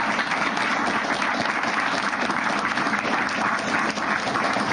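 Audience applause: many people clapping steadily together.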